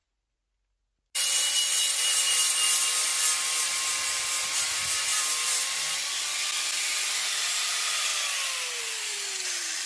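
Corded electric angle grinder grinding metal on the van's rocker panel. It starts suddenly about one and a half seconds in and runs loud and steady, then is switched off, its whine falling in pitch as the disc winds down near the end.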